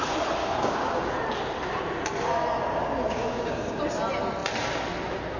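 Badminton rackets hitting a shuttlecock in a rally: sharp cracks about once a second, echoing in a gym hall, over a murmur of voices.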